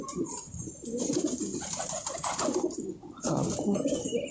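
Domestic pigeons cooing quietly, a series of soft low coos with a louder one about three and a half seconds in.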